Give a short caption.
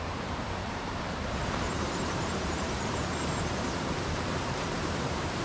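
A river rushing steadily, a continuous loud hiss of moving water.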